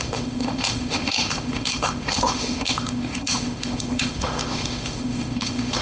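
Close-miked biting and chewing of a smoked roast chicken drumstick: scattered sharp wet mouth clicks and small crunches, a few of them louder. A faint steady low hum runs underneath.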